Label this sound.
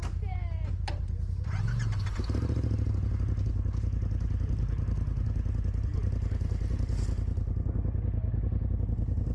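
buggy engine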